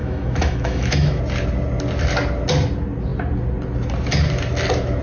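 A string of sharp, irregular clicks, about four loud ones and several fainter ones, over a steady low hum.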